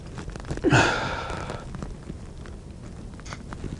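A man's single breathy sigh about a second in, falling in pitch as it starts, over small clicks and handling noise.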